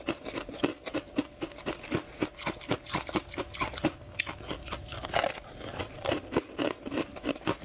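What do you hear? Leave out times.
Close-miked chewing and crunching of a crisp, crumbly fried pastry ball.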